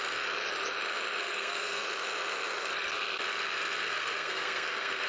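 Milling machine running steadily while a tiny end mill is fed down into a small round workpiece, milling a shallow hole.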